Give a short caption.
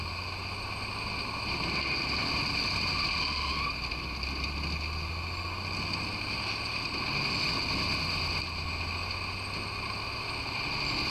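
Bandit Beast 3680 horizontal grinder running close up while chipping logs.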